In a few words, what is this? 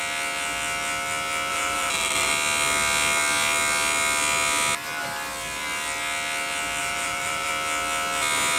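electric trimmer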